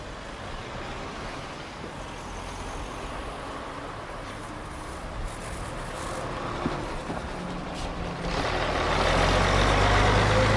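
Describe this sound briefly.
Bus engine running.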